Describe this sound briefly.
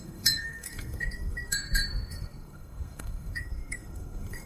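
Small livestock bells tinkling irregularly, several bells of different pitch, clinking now and then in quick clusters, over a low rumble.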